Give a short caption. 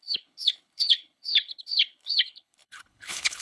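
A run of animal calls. First come high chirps.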